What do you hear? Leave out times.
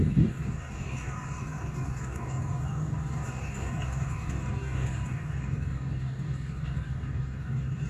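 Combine harvester running steadily while harvesting sunflowers: a constant low engine drone overlaid with the steady whine of its threshing machinery. A few brief low bumps stand out.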